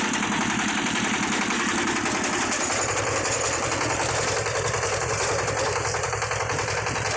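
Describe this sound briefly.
Walk-behind two-wheel tractor's engine running steadily under load while its rotary tiller, fitted with straight toothed blades, chops weeds into the soil.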